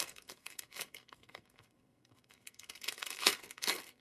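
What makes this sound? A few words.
cellophane wrapper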